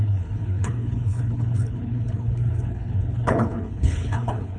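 Scattered metal clicks of hand tools on the truck's exhaust aftertreatment housing, with one sharp clink a little past the middle and a brief scrape just after, as a sensor is removed with a quarter-inch drive ratchet and socket. A steady low hum runs underneath.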